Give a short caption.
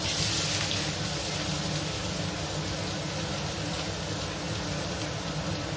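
Chopped onion hitting hot mustard oil in a steel kadhai.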